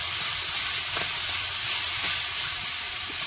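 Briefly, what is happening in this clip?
Onion, whole garlic, green chillies and whole spices sizzling in hot oil: a steady frying hiss with a few faint taps.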